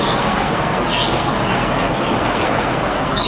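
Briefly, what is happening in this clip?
Forest ambience: a steady rushing hiss like running water.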